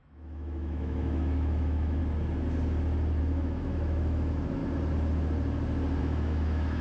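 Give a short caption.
TransPennine Express Class 185 diesel multiple unit pulling out of the platform.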